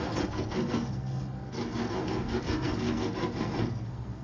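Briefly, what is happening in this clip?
Gondola cable car cabin passing a support tower, its grip and carriage wheels rolling over the tower's sheave rollers.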